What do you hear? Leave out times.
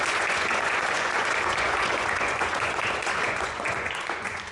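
Audience applauding in a recital hall.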